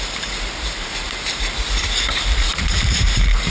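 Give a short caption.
Footsteps crunching in snow right beside a ground-level microphone, with low thuds.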